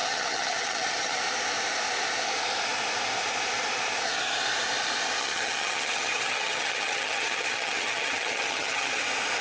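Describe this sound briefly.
Hot Tools hair dryer running steadily on high heat, blowing onto a canvas of melting crayon wax. The tone of the rushing air shifts a few times as the dryer is moved across the canvas.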